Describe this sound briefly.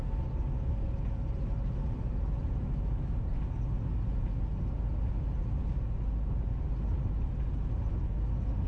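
A short bus's engine and road noise heard from inside the cabin while cruising on the highway: a steady drone and rumble.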